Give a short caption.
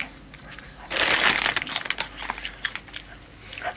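Puffed lobster chips being bitten and chewed close to the mouth: scattered sharp crunches.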